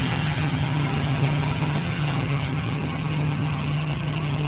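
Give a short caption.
Generator set's engine being started.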